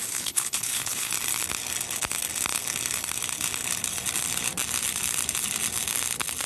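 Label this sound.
welder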